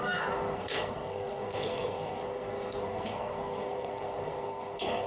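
Metal spoons and forks clicking and scraping against plates of noodles: a sharp clink about half a second in and two more near the end, over a faint steady hum.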